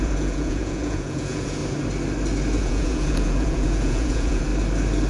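Suzuki New Carry pickup engine idling steadily, a low even hum.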